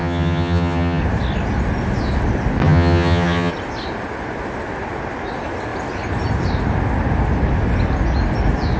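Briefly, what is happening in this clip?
Outdoor lakeside ambience with small birds chirping and twittering throughout, over a low rumble that comes and goes in long stretches.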